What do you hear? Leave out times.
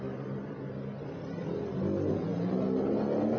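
A motor vehicle's engine running.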